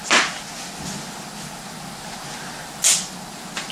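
Two short, sharp clicks about three seconds apart from handling the airsoft gun and its chronograph.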